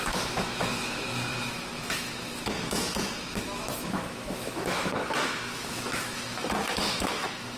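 Sharp, irregular knocks and clatter of a metal baking tray being handled as shaped raw bagel dough rings are set down on it.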